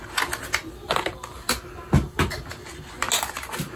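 Light, irregular clicks and taps of a lip gloss's packaging being handled and opened.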